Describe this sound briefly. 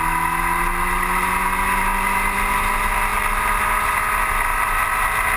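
Racing engine of a 1960 Cooper T-52 Formula Junior, heard from the cockpit under way. Its note climbs under throttle for about half the time.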